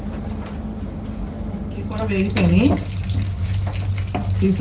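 Fish pieces deep-frying in a pan of hot oil, sizzling, as a wire skimmer stirs them and scrapes and clinks against the pan. It gets louder from about two seconds in.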